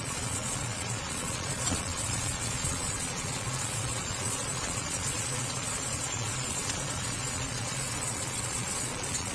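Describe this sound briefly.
Crabs frying in a pan with tomato and onion, sizzling steadily with a few small pops, over a steady low hum.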